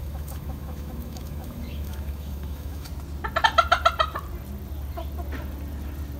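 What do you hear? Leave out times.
Backyard chickens clucking.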